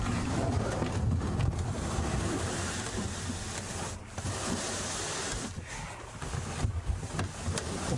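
Kayak being paddled on a river: steady splashing and rushing of water, with wind rumbling on the microphone.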